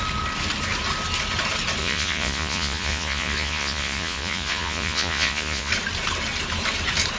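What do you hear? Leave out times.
Rain falling steadily, with many small drop hits pattering throughout.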